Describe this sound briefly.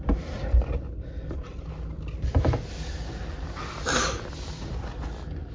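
Handling noises as a stuffed plush toy is moved about and set down.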